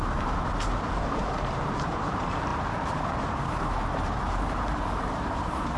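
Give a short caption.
City street traffic: cars passing in a continuous wash of noise.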